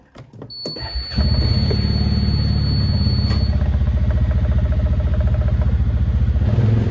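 A vehicle engine is started: after a few clicks it catches about a second in and settles into a steady, rhythmic idle that picks up slightly near the end. A thin high steady tone sounds for about three seconds as it starts.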